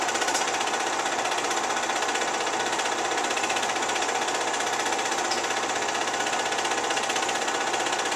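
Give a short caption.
Film projector running with a steady mechanical whirr, broken by a few single sharp clicks.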